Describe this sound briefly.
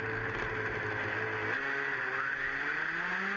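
Small two-stroke engine of a gas-powered 1/5-scale RC buggy, heard from on board, revving up and easing off again several times between spells of steady low running, over a constant hiss.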